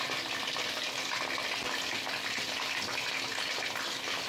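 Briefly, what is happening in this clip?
Flour-and-masala-coated chicken pieces deep-frying in hot oil in a wide kadai: a dense, steady sizzle full of fine crackles, as a wire spider skimmer stirs and turns the pieces.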